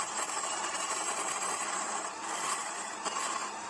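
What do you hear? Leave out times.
Parkside PDM 600 wood lathe running while a turning chisel cuts into the spinning wooden spindle, a steady scraping, rasping cut.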